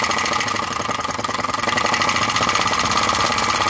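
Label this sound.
flame licker engine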